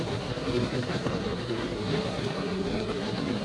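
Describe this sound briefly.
Steady rush of wind on the microphone mixed with road noise from a moving car.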